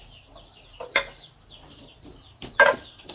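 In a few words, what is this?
duck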